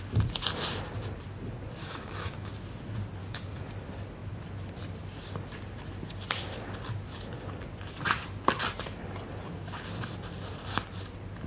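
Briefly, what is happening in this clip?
Paper pages and cards of a handmade mini junk journal being turned and handled: faint rustles and a few short, soft clicks and taps.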